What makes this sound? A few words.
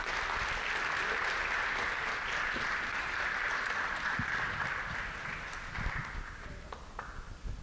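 applause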